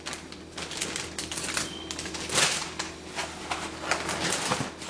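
Irregular light clicks and crinkles from a plastic bag being handled on the kitchen counter.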